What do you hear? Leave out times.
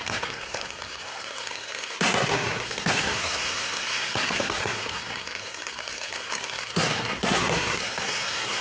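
Aerial fireworks display.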